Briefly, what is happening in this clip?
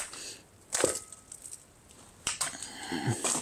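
Pieces of a broken concrete block being handled on a concrete floor: a few gritty knocks and scrapes of concrete on concrete.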